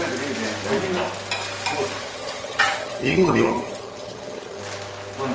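Bread omelette sizzling steadily as it fries in a pan on a gas stove, with a few sharp clicks of metal tongs against the pan.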